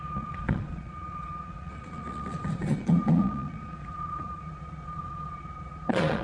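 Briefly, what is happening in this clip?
Knocks and thuds of a window pane being handled with suction-cup lifters during installation.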